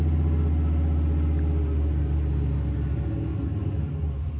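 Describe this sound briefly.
1973 Ford Bronco engine running on its newly fitted Holley Sniper 2 throttle-body fuel injection at a fast idle, the engine speed shifting and dipping a few times. It is idling higher than expected, around 1,700 rpm instead of 1,200, which the owner suspects is a vacuum leak or wrong timing.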